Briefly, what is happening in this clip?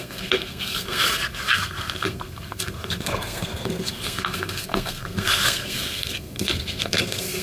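A sheet of paper being folded and creased by hand into a paper airplane: faint rustling and scraping as it is smoothed down, with a few sharp ticks.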